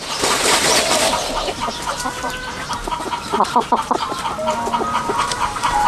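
Hens clucking, with a quick run of four loud clucks about three seconds in, over soft rustling in dry straw and dirt where the hens are dust-bathing.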